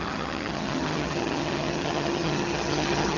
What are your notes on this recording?
two young girls taking a few laps and having fun, the city, the country & me: august 22, 2010